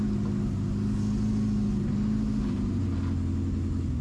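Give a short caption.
Engine of an FJ40-based off-road trial buggy heard from inside its open cab, working under load over rough ground. The revs climb, hold and drop back again and again.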